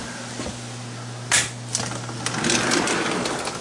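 A door being opened: a sharp clack about one and a half seconds in, then clicks and a rattling slide, over a steady low hum.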